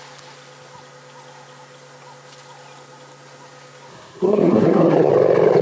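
A sudden, very loud African elephant call starts about four and a half seconds in, low and rough. It follows faint, steady background. The guide takes it for a female elephant answering another elephant coming through the thicket.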